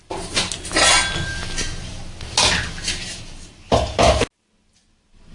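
A steel spoon scraping and clinking against a steel kadhai while stirring and scooping boiled rice, in separate strokes, with two louder knocks a little after four seconds in; then the sound cuts off suddenly.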